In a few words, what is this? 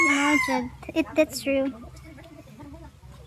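rooster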